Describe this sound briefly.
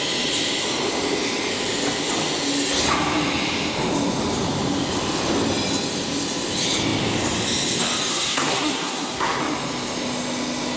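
Small four-roll CNC hydraulic plate rolling machine running as its rolls bend a steel sheet: a steady mechanical drone with a low hum that comes and goes. A few sharp metal knocks.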